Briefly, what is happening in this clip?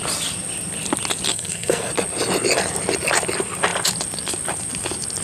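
Close-up eating sounds of chicken curry and rice eaten by hand: wet chewing and lip smacking, with many sharp clicks and crunches as meat is bitten off a chicken leg bone.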